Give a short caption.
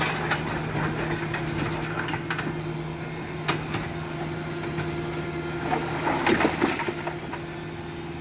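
Caterpillar mini excavator's diesel engine running steadily, with knocks and grinding clatter of river stones being dug and moved by the bucket several times.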